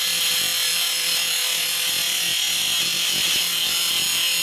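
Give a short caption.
Handheld angle grinder running steadily, its abrasive disc grinding the cutting edge of a steel lawn mower blade to sharpen it.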